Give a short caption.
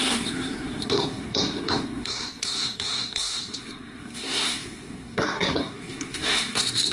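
Irregular metallic clinks, clicks and short scrapes of chainsaw parts and hand tools being handled while a Stihl MS462 is dismantled and its cylinder is worked off the piston.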